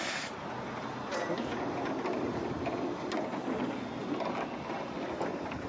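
Miniature railway turntable with its wooden deck being pushed round by hand under a small steam locomotive: a rumble with irregular clicks and knocks from the wheels and rails. A short hiss comes right at the start.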